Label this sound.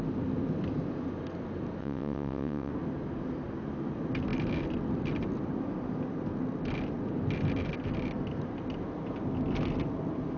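car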